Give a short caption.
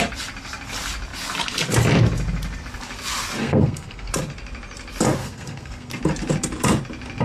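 Irregular knocks, taps and clicks of hand tools, a tape measure and a metal combination square, being handled and set down on a plywood cabinet door.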